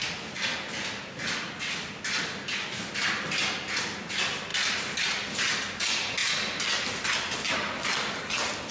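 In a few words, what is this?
footsteps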